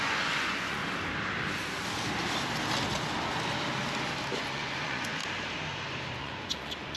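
Steady outdoor background noise with a faint low hum. A few light plastic clicks sound in the last few seconds as the camera and liftgate trim panel are handled.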